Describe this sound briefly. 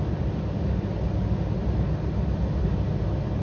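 A steady low rumble of a running machine.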